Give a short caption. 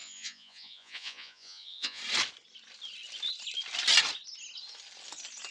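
Wild birds chirping and singing throughout, over repeated short scraping crunches of a shovel and rake working loose woodchip mulch; the crunches are the loudest sounds.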